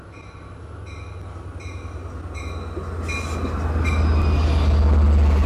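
EMD DM30AC diesel locomotive pulling in and passing close by, its low engine rumble growing steadily louder to a peak about five seconds in. A bell rings about every three-quarters of a second over it.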